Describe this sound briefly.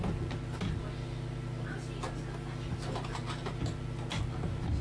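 Irregular clicks and taps of a screwdriver prying at the back-cover clips of a Medion P2010 all-in-one PC.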